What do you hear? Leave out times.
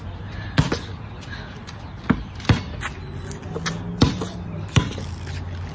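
A basketball bouncing on an asphalt driveway.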